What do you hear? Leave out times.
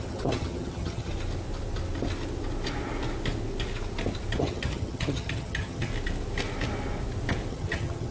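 A paintbrush dabbing acrylic paint onto a canvas, faint.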